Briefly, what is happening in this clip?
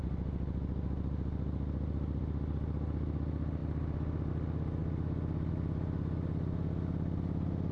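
V-twin motorcycle engine cruising at a steady throttle, heard from the riding bike with road noise underneath; the engine note shifts slightly in pitch now and then.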